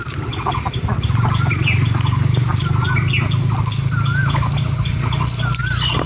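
A chicken clucking, a short rising-and-falling call repeated about every second and a half, over a low steady hum, with scattered light rustles and clicks from a nylon cast net being gathered up by hand.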